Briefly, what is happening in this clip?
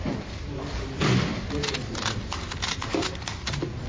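Rubik's Clock being speedsolved: a quick, irregular run of sharp plastic clicks as its pins are pushed and its dials turned.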